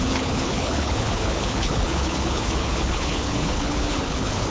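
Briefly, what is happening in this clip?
Steady heavy rainfall, an even hiss of rain that holds at one level throughout. Faint short tones come and go underneath it.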